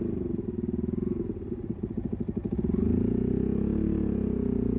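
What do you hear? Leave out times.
Yamaha MT15's single-cylinder engine through an SC Project full-system exhaust, ridden in city traffic. The exhaust note rises and falls several times as the rider opens and closes the throttle, with a fast pulsing putter at low revs.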